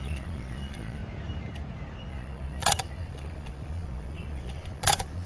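Camera shutter firing twice, two short sharp clicks a little over two seconds apart, over a steady low rumble.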